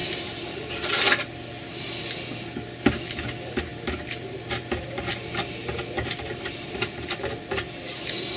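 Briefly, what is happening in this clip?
Thin wooden model-ship ribs and a plastic glue bottle handled over a slotted wooden jig: scattered small clicks, taps and soft rustles.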